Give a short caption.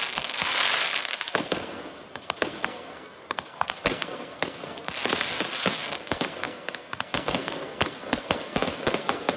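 A 144-shot consumer fireworks battery firing continuously: a rapid run of sharp launch bangs and burst reports.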